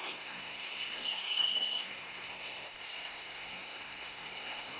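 Rainforest insects buzzing in high, steady tones that come and go in spells of a second or so, over a faint hiss of forest background.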